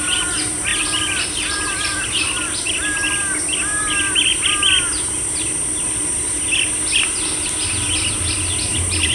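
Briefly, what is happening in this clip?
Birds calling in a busy chorus of short chirps and trills.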